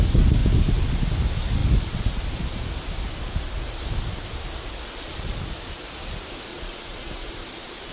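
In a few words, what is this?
insect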